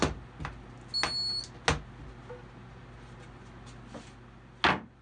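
A Little Wizard II handheld metal detector for lumber gives two short, high beeps about a second apart near the start. Wooden pallet boards are being handled, with sharp knocks; the loudest comes about four and a half seconds in.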